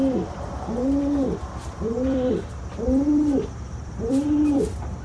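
Domestic pigeons cooing: a steady series of low coos, each rising then falling, about one a second, with faint high squeaks near the end.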